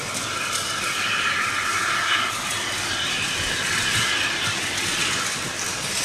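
Steam tank locomotive and its coaches rolling slowly towards the station: a steady high hiss with faint squealing tones in it, swelling about half a second in and easing off near the end.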